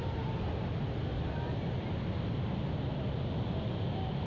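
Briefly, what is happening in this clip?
Loud, steady rush of a waterfall at Niagara, Bridal Veil Falls, pouring down close by.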